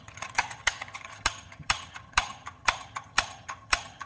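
Keys of an IBM 93Y1211 point-of-sale keyboard being pressed one after another. Each press makes a sharp, loud click, about two a second, with fainter clicks between. The keyboard uses a resistive film pad, not mechanical switches.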